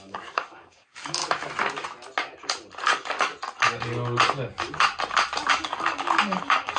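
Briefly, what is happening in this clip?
Plastic dog treat puzzle being worked by a small dog: rapid clattering and rattling of the plastic layers and treats, in two long spells with a quieter gap between.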